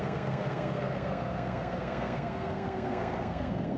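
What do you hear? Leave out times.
CLAAS Talos 240 tractor's diesel engine working under load as it pushes soil with a front blade.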